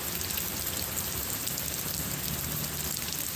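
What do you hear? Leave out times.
Steady rain falling on wet stone paving and garden plants, with many small drop impacts ticking close by.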